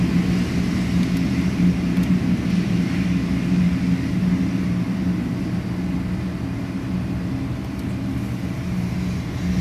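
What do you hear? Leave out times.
Aircraft engines running with a steady drone and a high whine.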